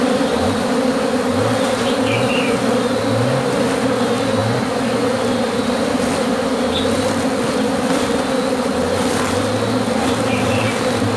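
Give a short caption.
A mass of honeybees buzzing in a dense, steady hum around a hollow-log hive as colonies are shaken in from a sack and merged, with single bees droning close past now and then.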